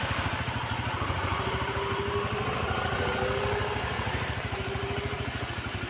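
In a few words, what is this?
floodwater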